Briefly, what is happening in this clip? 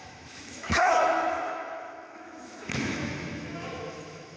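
Karate kata Heian Godan performed by two karateka.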